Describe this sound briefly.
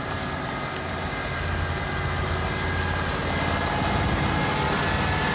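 Heavy diesel engines running: a MAN heavy-haul truck pulling a lowbed loaded with a Komatsu D475A crawler bulldozer, and the bulldozer itself. A steady low engine hum with a high whine over it, changing abruptly a few times as the shots change.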